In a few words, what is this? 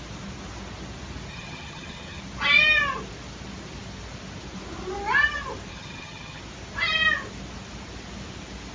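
cat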